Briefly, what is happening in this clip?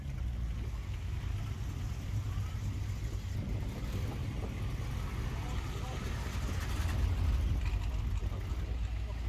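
Classic car engines rumbling amid crowd voices.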